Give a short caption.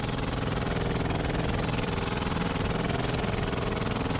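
Fishing boat's engine running steadily, a loud even drone with no change in speed.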